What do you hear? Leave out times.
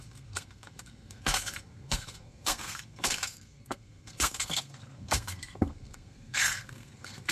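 Heeled sandals stepping down on a model Shell tanker truck's broken plastic and metal parts on concrete.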